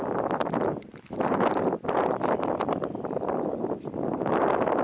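Wind buffeting the microphone in gusts, a loud rumbling rush that swells and dips about once a second, with scattered short crackles.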